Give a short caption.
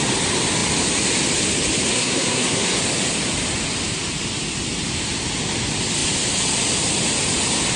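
Sea waves breaking on a sandy beach in rough surf: a steady, loud rush of surf noise that swells and eases gently as successive waves crash and wash up the shore.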